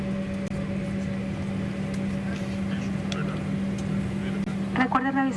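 Cabin noise of a jet airliner taxiing after landing: a steady wash of engine and air noise with a low steady hum through it.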